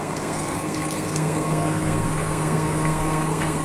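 Hot oil sizzling and bubbling around lentil-onion fritters deep-frying in a pan: a steady crackling hiss, with a steady hum underneath.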